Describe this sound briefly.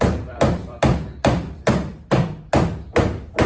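A hand hammer beating the car's torn wheel-arch sheet metal back into shape.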